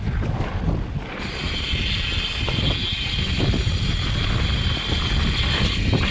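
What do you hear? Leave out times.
A mountain bike ridden over a dirt singletrack: wind buffeting the microphone with a constant rumble, over the tyres rolling on dirt and rocks and short rattles and knocks from the bike over bumps.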